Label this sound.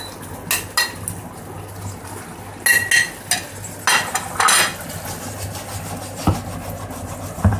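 cutlery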